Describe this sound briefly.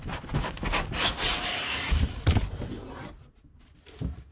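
Cardboard shipping box being opened and unpacked by hand: irregular rustling and crinkling of cardboard and packing material, with many short knocks and clicks as contents are handled.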